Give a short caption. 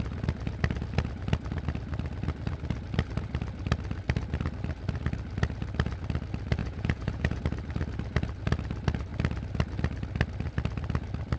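Harley-Davidson Forty-Eight's air-cooled 1200 cc V-twin running through a Vance & Hines aftermarket exhaust: a steady, deep run of sharp, uneven exhaust pulses with no big revs.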